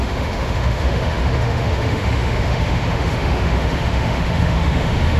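Diesel engine of a MAN tractor unit running as the truck pulls slowly forward, a low rumble that grows a little louder about a second in as it draws nearer.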